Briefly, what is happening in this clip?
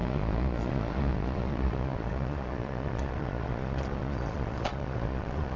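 Steady rumble and rushing noise of a Shinkansen 500 series bullet train running, heard from a window seat inside the passenger cabin.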